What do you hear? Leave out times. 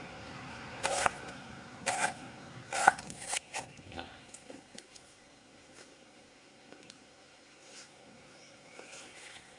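Cleaver chopping on a wooden cutting board.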